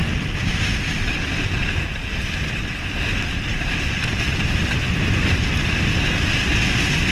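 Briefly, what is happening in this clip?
Wind rushing over a moving skier's camera microphone, with skis hissing and scraping over groomed snow.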